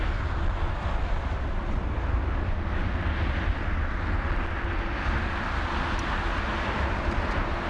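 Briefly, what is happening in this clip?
Boeing 787-8 Dreamliner's GEnx turbofan engines running at low thrust as the airliner taxis slowly onto the runway: a loud, steady rumble with a faint steady hum.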